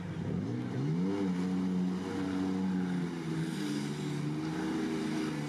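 Off-road 4x4 SUV engine revving under full throttle as the vehicle claws its way out of a deep mud pit. The revs climb about half a second in, hold high and steady, and ease off near the end.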